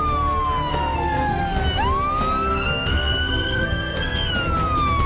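Police siren wailing in slow sweeps. The pitch falls for about two seconds, snaps back up sharply, climbs for about two more seconds and starts falling again near the end, over a steady low rumble.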